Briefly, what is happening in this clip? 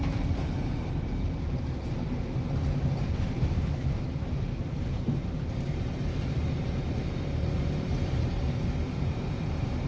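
Engine drone and tyre rumble of a moving road vehicle, heard from inside.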